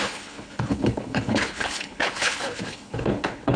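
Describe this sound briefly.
Bubble wrap and plastic bags holding resin model parts crinkling and rustling as they are handled, with a few knocks along the way.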